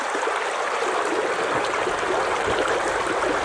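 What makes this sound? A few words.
stream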